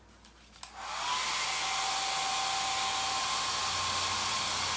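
Hand-held hair dryer switched on with a click about a second in, its airflow rising to a steady blowing hiss with a faint whine. It is drying the chalk paste on the board.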